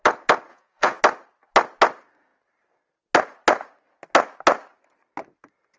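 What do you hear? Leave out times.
Glock 17 9mm pistol fired fast.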